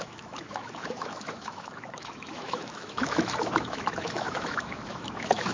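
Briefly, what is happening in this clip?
Shallow stream water sloshing and trickling, with many small irregular splashes and drips.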